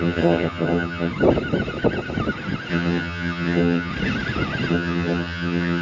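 Fishing reel being wound in steadily, a thin warbling whine that wavers up and down several times a second, over irregular low knocks and splashes of water and wind around the small boat.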